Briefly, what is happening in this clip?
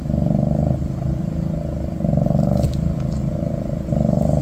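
Maine Coon cat purring close to the microphone.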